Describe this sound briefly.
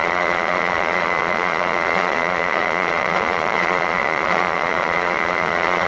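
JR Freight Class DD51 diesel-hydraulic locomotive's DML61Z V12 diesel engines idling steadily, with a constant high whine over the engine's run.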